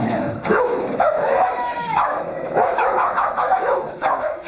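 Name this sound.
dog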